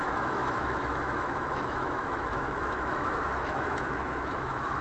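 Steady engine and road noise inside a moving car, picked up by a dashcam.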